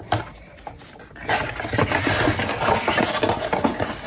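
Soft rustling and light scraping of trading cards being handled, starting about one and a half seconds in.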